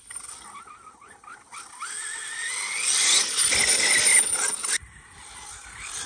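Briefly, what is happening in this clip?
Large-scale electric RC buggy running flat out on a dirt track: its brushless motor whines, rising and falling in pitch with the throttle, over the hiss of its tyres churning dirt.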